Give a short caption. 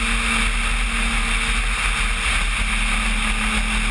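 Onboard sound of a large RC Cessna 185 float plane's electric motor and propeller in flight, a steady drone over the rush of air.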